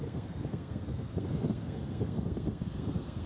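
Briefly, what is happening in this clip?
Rough sea surf breaking and washing up a sandy beach, with wind buffeting the microphone.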